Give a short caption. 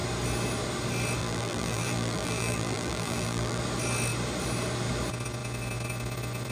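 Surface grinder running, its abrasive wheel grinding the steel front ring of a Mauser receiver as the action is turned by hand against it: a steady motor hum under continuous grinding noise.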